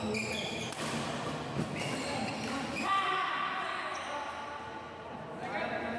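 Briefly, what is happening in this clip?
Badminton rally: repeated sharp racket hits on the shuttlecock, heard over people talking through most of the stretch.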